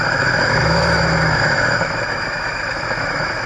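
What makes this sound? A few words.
motorcycle engine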